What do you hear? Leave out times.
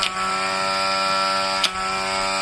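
Battery-powered onion-cutting machine's electric motor running with a steady hum.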